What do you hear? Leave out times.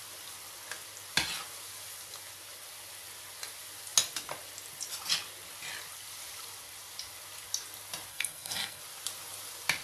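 Besan pakoras deep-frying in hot oil in a kadhai: a steady, gentle sizzle. A metal slotted spoon turning them clicks and scrapes against the pan at irregular moments.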